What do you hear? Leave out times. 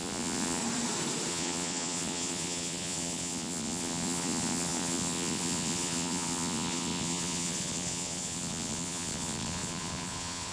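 A passenger train approaching and passing through at speed.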